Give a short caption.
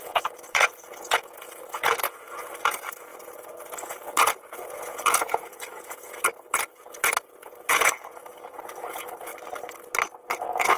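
Dishes washed by hand in a stainless steel sink: ceramic cups, bowls and metal utensils clinking and knocking against each other and the sink.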